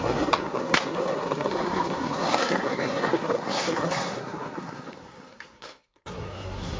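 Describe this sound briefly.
Skateboard wheels rolling over rough asphalt.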